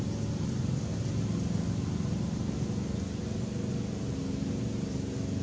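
A steady low mechanical drone, like a running engine, holding at an even level throughout.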